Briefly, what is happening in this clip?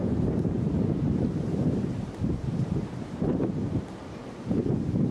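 Wind buffeting the microphone in irregular low gusts, with quieter lulls between.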